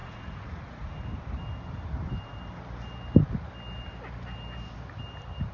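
Reversing alarm on construction plant beeping steadily, a short high beep about every three-quarters of a second, over the low running of diesel excavator engines. One loud low thump about three and a half seconds in.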